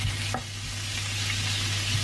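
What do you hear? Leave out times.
Bacon frying in a dry non-stick pan without oil, sizzling steadily as it is stirred with a wooden spatula, with a few sharp knocks of the spatula on the pan.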